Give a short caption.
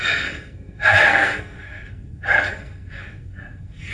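A young man gasping and breathing hard as he wakes with a start in bed: about nine sharp breaths in and out.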